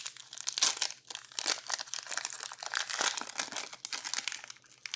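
Crinkling of packaging as trading cards are handled, a dense crackle that stops just before the end.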